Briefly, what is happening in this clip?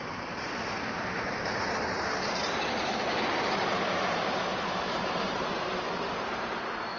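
Canadian Pacific freight train rolling past.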